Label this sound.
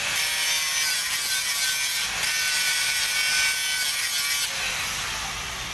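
angle grinder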